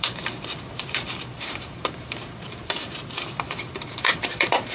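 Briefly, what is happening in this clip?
Paper crinkling and crackling as hands fold and open out an origami canoe.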